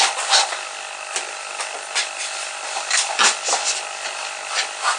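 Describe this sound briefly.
Pine pallet-wood boards and a box frame being handled on a table: scattered light knocks and taps of wood set down and shifted, with some rubbing of wood against the tabletop.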